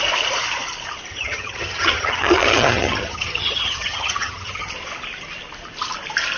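Swimming-pool water splashing and trickling as swimmers stroke and kick through it, with a low thump about two and a half seconds in.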